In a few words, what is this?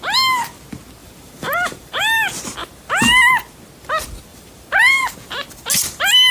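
kitten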